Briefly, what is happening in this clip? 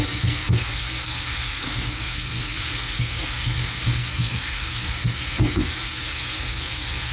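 Hands spreading softened margarine over a thin sheet of stretched dough on a work surface: a steady faint hiss with a few soft knocks.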